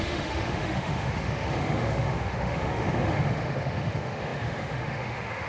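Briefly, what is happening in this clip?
A Class 66 two-stroke diesel locomotive hauling a freight train of hopper wagons passes through.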